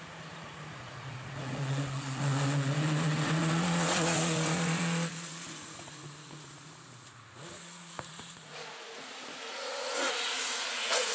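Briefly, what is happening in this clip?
Rally car engines at full throttle, revving high and dropping back through gear changes as cars pass, one after another.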